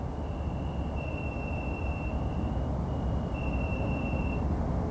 Soundscapes > Urban
1st of September 2025 evening part 2. Recorded by SONY ICD-UX512 Stereo dictaphone.